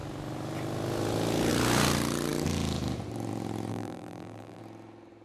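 A motorcycle drives past. Its engine note swells to a peak about two seconds in, drops in pitch as it goes by, and fades away.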